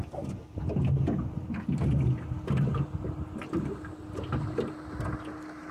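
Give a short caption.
Irregular knocks and low thumps from a small fishing boat on the water, with water lapping at the hull.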